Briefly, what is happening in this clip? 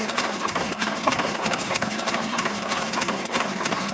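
Vintage stationary engine with a large flywheel running, a fast, even mechanical clatter of ticks over a steady hum.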